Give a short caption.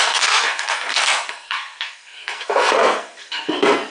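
Perforated metal baking tray being moved about on a countertop: a run of rough scrapes.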